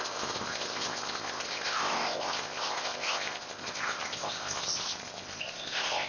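Spicy curry gravy with fried stingray pieces simmering in a pan, with a faint crackling bubble. Louder rushing swells come about two seconds in and again near the end.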